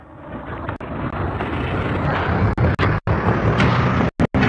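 Rushing, rumbling static noise of a VHS-style intro effect. It swells over the first couple of seconds and cuts out abruptly for an instant about three times near the end.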